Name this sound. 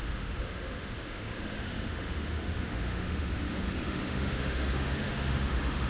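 road traffic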